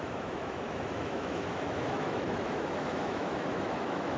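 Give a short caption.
Ocean surf washing up a sandy beach and breaking around rocks: a steady rushing that swells and eases a few times.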